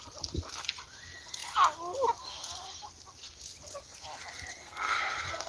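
Chickens clucking softly, with a short run of louder clucks about one and a half seconds in.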